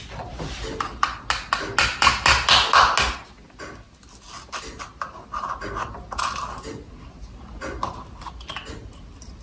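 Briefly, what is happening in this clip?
A table knife tapping around the top of a soft-boiled egg in an egg cup, cracking the shell.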